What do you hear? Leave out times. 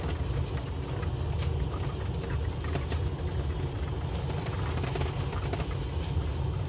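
Steady low engine and road rumble inside the cab of a motorhome driving slowly down a winding road, with a few faint ticks and rattles.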